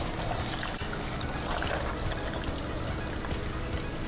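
Silicone spoon stirring rigatoni through a thick cream sauce in a pot: soft, irregular wet squelching, with a sharper click about a second in.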